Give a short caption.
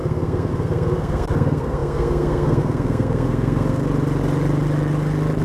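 Motorcycle engine running steadily at road speed.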